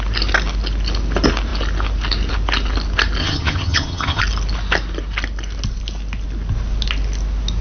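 Close-miked chewing of a mouthful of soft, cheesy shrimp gratin: irregular wet mouth clicks and squishes that thin out briefly past the middle.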